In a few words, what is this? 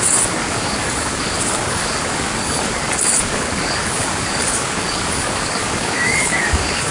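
cricket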